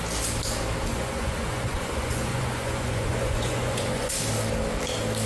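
Green lotus seed pods being torn apart and picked at by hand, giving a few short sharp snaps and crackles, the loudest about four seconds in, over a steady low hum.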